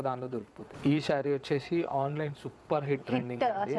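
A person talking; the words are not made out.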